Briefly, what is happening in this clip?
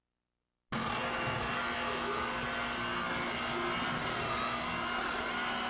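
Silence.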